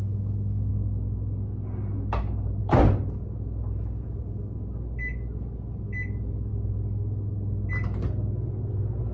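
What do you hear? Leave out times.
Over-the-range microwave oven: a steady low hum.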